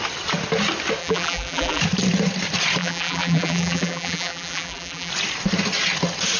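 Clatter of a metal ladle knocking and scraping against a large aluminium cooking pot as spices are added and the curry masala is stirred, with irregular clicks and knocks over low background sounds.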